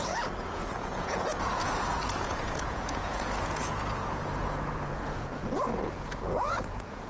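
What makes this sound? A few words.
zipper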